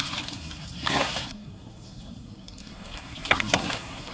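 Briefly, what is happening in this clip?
A hooked freshwater drum thrashing and splashing at the surface beside an aluminium canoe as it is landed.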